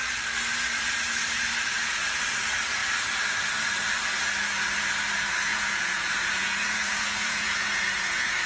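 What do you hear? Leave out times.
Handheld stripping tool working a stack of die-cut board sheets to shake out the cut-away waste: a loud, steady hiss with a faint whine that slowly rises in pitch.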